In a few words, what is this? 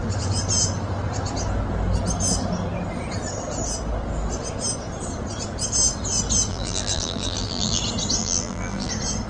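bird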